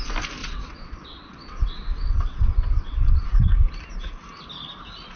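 Small birds chirping repeatedly in short, high calls, with a brief rustle near the start and low thumps about halfway through from a strap being threaded around the folded recumbent trike's frame.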